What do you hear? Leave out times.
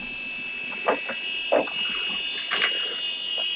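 A steady high-pitched whine from the running IBM PC330 486 computer.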